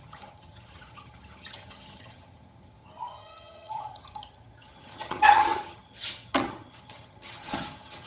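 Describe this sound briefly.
A damp cloth rubbing and wiping over a bassinet's fabric seat, with irregular scraping and sharp knocks and clicks as the seat and frame are handled and tilted.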